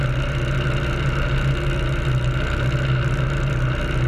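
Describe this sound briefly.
Biplane's piston engine and propeller running steadily, a loud even drone with wind on the microphone.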